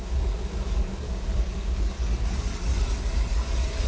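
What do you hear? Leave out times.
Steady low rumble and hiss of a steam locomotive's oil burner firing.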